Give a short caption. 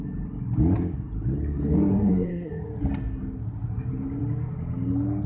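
Suzuki Hayabusa's inline-four engine revved in several throttle blips, its pitch rising and falling.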